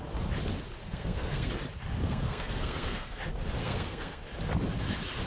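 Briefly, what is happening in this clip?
Wind rushing over a skier's camera microphone while skiing downhill, mixed with the hiss and scrape of skis on snow.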